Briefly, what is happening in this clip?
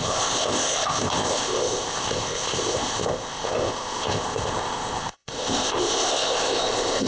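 Sliced onions sizzling in hot oil in a metal pot, stirred with a wooden spoon that scrapes and taps against the pot, giving a steady hiss with scattered clicks.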